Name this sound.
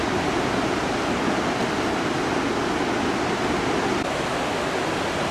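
ocean surf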